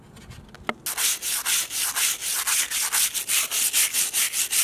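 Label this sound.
sandpaper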